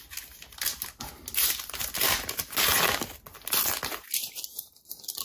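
The wrapper of a Panini Adrenalyn XL trading-card packet being torn open and crinkled in the hands, in a run of short rustling bursts, loudest about two to three seconds in.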